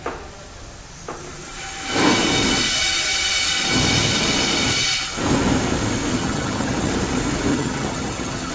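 Small homemade pulse jet engine firing on sprayed fuel: a few clicks, then a steady loud hissing combustion noise with a buzzing edge that starts about one and a half seconds in and keeps going.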